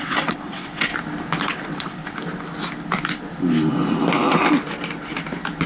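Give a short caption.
Scattered faint clicks and taps from a Blu-ray steelbook case and its discs being handled.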